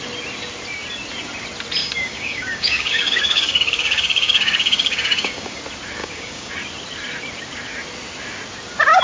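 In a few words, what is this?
turkey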